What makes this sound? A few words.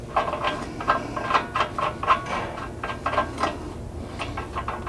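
nut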